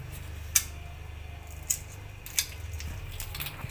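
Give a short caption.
Raw prawns being peeled by hand over a steel bowl of water: scattered sharp clicks and crackles as the shells snap off, over a faint low hum.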